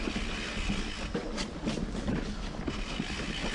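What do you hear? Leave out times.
Vitus Mythique 29 mountain bike ridden along a dirt singletrack: tyres rolling over the trail, with frame and chain rattling and many small knocks.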